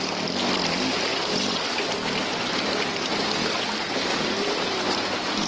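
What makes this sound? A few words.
car engine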